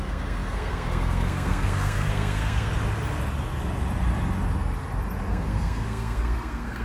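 A minibus drives past close by, its engine and tyre noise swelling and then fading, with a car following behind in the street traffic.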